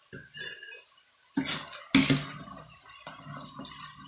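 Metal skimmer knocking and scraping against a frying pan as it stirs and lifts French fries in hot oil: several clatters, the loudest two close together about two seconds in, over a faint sizzle of frying oil.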